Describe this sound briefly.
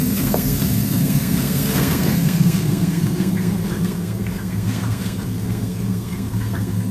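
Burgers sizzling on a grill over a steady low hum, with a few sharp knocks and clatters of utensils.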